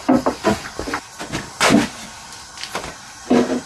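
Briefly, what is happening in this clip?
Thin wooden rolling pins rolling and tapping on low round wooden boards as flatbread dough is rolled out: irregular knocks and scrapes.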